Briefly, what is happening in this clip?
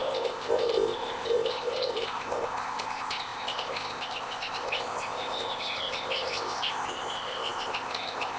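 Birdsong chorus.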